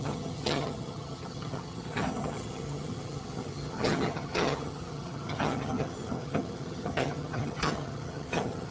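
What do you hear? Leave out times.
Hitachi hydraulic crawler excavator running steadily under load while its toothed steel bucket digs into the earth bank. Frequent irregular knocks and scrapes of the bucket and soil clods sound over the engine's steady hum.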